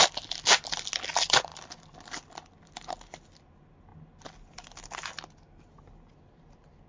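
Foil trading-card pack wrapper being torn open and crinkled by hand. The crackling is densest in the first two and a half seconds, with shorter rustles around three and five seconds in.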